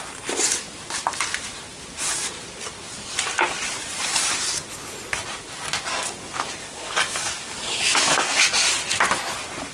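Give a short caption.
Large printed paper pages of a softcover photo-book proof being turned by hand: irregular paper rustling with sharp flicks as each sheet flips over.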